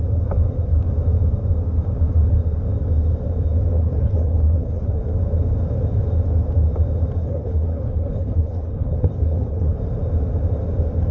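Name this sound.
wind noise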